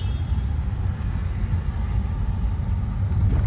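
Steady low rumble of a car driving in city traffic, heard from inside the cabin, with a brief high tone right at the start.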